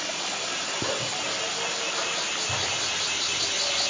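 Steady, high-pitched insect chorus, rapidly pulsing, with a couple of dull low thumps about one and three seconds in.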